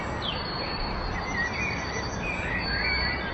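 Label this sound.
birds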